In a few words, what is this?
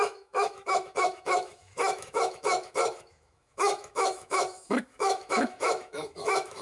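dog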